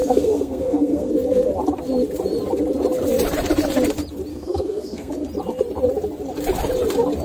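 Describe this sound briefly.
Domestic pigeons cooing, overlapping low coos without a break.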